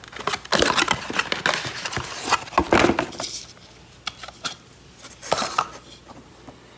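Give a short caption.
Cardboard box and packing being handled and torn open to take out a tweeter.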